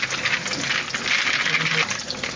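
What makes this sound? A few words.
tap water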